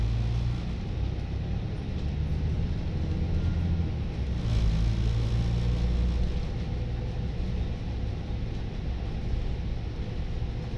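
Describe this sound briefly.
Volvo B9TL double-decker bus under way, heard from the upper deck: a steady low rumble from its diesel engine and driveline that swells and eases several times as the bus pulls and backs off.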